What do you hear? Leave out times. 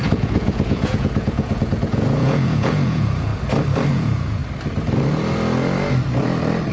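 Motocross dirt bike engines running, the revs repeatedly rising and falling as the bikes accelerate and back off.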